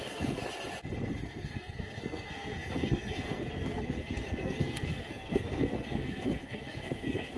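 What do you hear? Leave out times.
Narrow-gauge steam locomotive No. 190 Lyd, a 2-6-2 tank engine, standing at the platform with steam up, heard under an uneven wind rumble on the microphone.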